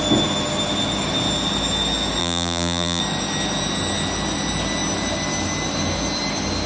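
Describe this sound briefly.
Front-loading washing machine running.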